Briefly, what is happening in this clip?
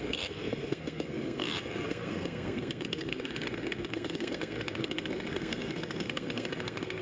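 Vintage two-stroke motocross motorcycles idling together on the starting line, the nearest being a 1981 Husqvarna 430 single; a steady engine din with a few short clicks.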